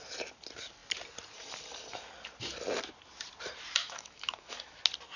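People eating ramen noodles: slurping and chewing, with many small clicks of chopsticks and spoons against bowls. A longer slurp comes about two and a half seconds in.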